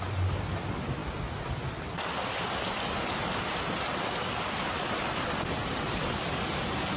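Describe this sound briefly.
Heavy rain pouring down, a steady hiss with a low rumble underneath.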